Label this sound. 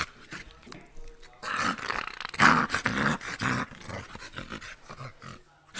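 dog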